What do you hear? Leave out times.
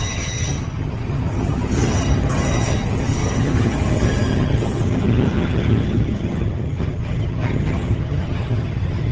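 Passenger train running on the rails with a Class S11 DMU passing close alongside in the opposite direction.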